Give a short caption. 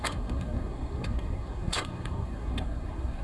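Wind rumbling steadily on the microphone, with scattered sharp clicks and small metallic rattles coming irregularly, several in quick clusters.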